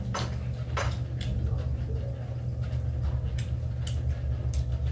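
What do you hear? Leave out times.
People eating at a table: scattered light clicks and taps of plates, bowls and spoons as food is picked up by hand, over a steady low hum.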